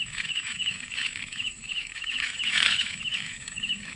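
Night insects, crickets or similar, chirping in a steady high pulse of about three chirps a second, over a steady low rumble. A brief crinkle of a plastic food wrapper comes about halfway through.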